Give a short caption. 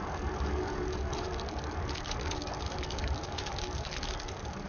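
Bicycle riding on a concrete path, heard from a handlebar-mounted camera: wind on the microphone and tyre rumble, with a few scattered rattling clicks.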